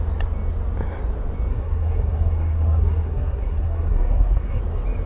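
Outdoor meadow ambience: a steady low rumble with a faint high chirp repeating a few times a second, and a single short click about half a second in.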